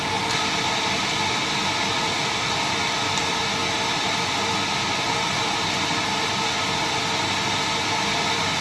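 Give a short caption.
Steady frying noise from chopped tomatoes cooking in a stainless frying pan on a gas burner.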